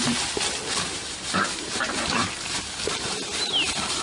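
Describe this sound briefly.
An animal calling.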